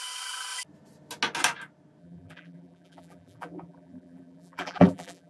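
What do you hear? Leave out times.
Clicks and knocks of a steel machine vise being handled.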